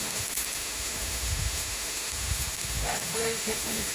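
Footsteps shuffling through dry leaf litter on a forest floor, a faint even rustle with a single sharp click about half a second in and some low rumble in the middle. A man's voice comes back near the end.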